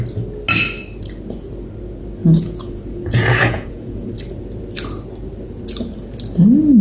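Chewing and lip smacks of someone eating raw anchovies cured in vinegar (kinilaw) with boiled sweet potato. There is a sharp click about half a second in and a short hummed 'mm' that rises and falls near the end.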